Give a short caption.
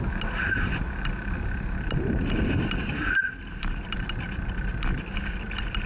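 Road traffic on a busy street heard from a moving bicycle: a steady rumble of cars with engines passing and pulling away, mixed with wind and tyre noise.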